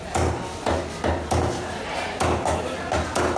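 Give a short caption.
Heavy fish-cutting knife chopping through a great barracuda onto a thick plastic cutting block: about ten hard, irregularly spaced strokes.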